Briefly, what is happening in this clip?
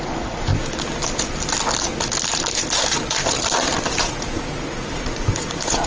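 Plastic-foil wrappers of Panini Donruss Optic basketball card packs being crinkled and torn open by hand.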